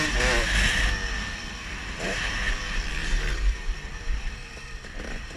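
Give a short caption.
Motocross dirt bike engine under hard riding.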